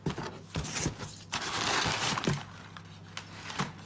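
A large cardboard shipping box being opened by hand: its flaps scrape and rustle in a run of short bursts, loudest about two seconds in.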